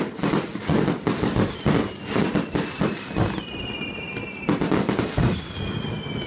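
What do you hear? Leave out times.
Aerial fireworks display.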